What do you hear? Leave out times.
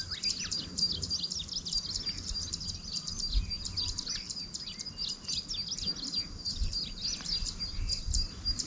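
A dense chorus of high-pitched clicking and chirping calls from wild animals in the grassland.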